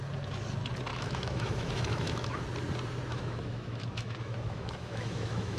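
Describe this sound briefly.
A dog eating dry kibble from a hand.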